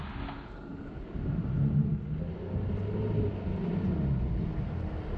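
Off-road 4x4 vehicle's engine running and revving, its pitch rising and falling, loudest about one and a half seconds in.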